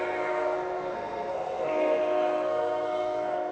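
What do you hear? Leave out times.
Sound system of an MTH O scale Great Northern diesel locomotive blowing its multi-tone horn in the grade-crossing pattern: two long blasts, a short one and a long one, over the train's steady running noise.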